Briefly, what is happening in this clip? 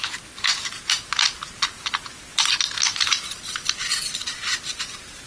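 Hard plastic parts of a ring-light phone-holder clamp being handled and adjusted: many small clicks, taps and ticks.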